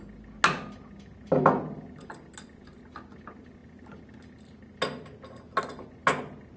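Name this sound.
hammer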